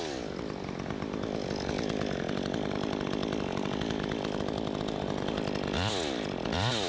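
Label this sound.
chainsaw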